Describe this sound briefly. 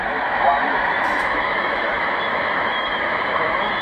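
A short clatter of handling.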